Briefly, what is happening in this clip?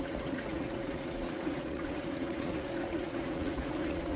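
Water pouring and trickling steadily through a Gold Cube vortex sluice lined with a micro mini Dream Mat, over the constant hum of the small pump that feeds it. The setup is running smoothly.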